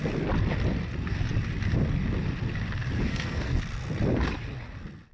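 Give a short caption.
Wind buffeting an action camera's microphone over the rumble of knobby tyres on a dirt trail and the rattling of a downhill mountain bike at speed, with irregular knocks from bumps.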